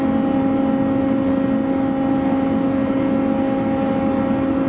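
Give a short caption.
Steady machinery hum aboard an icebreaker, a loud unchanging drone with a strong low pitched tone and its overtones over a rushing noise.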